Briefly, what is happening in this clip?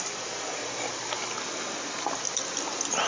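Someone drinking from a glass: small sips and swallows with a few soft clicks scattered through, over a faint steady hiss.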